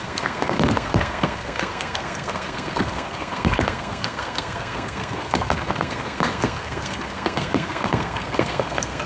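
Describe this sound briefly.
Rain falling: a steady light hiss with many irregular sharp drops striking close by.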